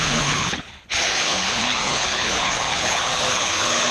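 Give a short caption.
Jigsaw cutting through plywood along a marked line.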